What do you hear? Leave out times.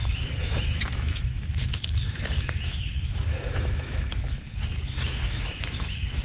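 Footsteps and rustling in dry leaf litter and brush, with scattered crunches and handling noises as a downed wild turkey is reached and moved, over a steady low rumble.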